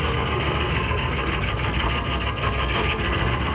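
A 2006 Ford 6.0L Power Stroke V8 diesel idling cold at about 800 rpm, heard from inside the cab: a steady run with a faint rapid ticking. It is idling rough, with cylinders 3 and 6 dropping out on the power balance, which the mechanic puts down to failing injectors and a weak fuel injection control module (FICM).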